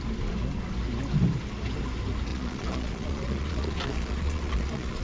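Steady wind rumble on the microphone over a wash of running water from an inflow pipe pouring into a round turtle tank.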